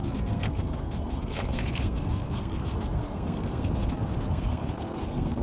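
Aerosol spray paint can hissing in many short bursts as paint is sprayed onto tree bark, with a low rumble underneath.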